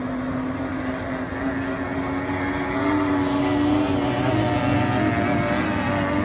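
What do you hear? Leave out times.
Several racing tunnel-hull boats' 50 hp outboard engines, mostly Yamahas, running flat out as the boats pass. The sound is a steady, high engine note with a slight waver.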